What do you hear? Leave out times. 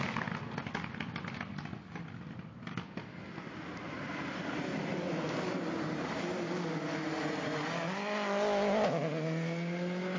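Rally cars at full throttle passing close, one after another, their engines revving high.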